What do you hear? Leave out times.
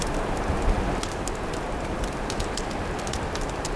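Open fire crackling with scattered sharp pops, over a steady rush of storm wind.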